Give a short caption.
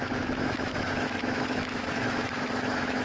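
Motorcycle engine running steadily at freeway cruising speed.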